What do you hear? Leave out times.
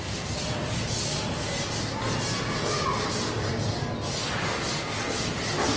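Chalkboard duster wiping a blackboard in quick repeated strokes, a steady scratchy rubbing.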